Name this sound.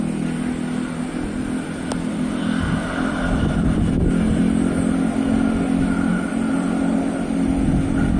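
bus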